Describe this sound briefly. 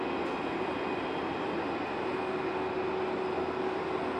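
Jet airliner engines running, a steady loud rush with faint steady whine tones in it that does not rise or fall.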